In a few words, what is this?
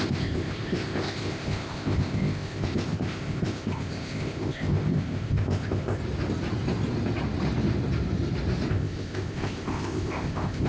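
freight train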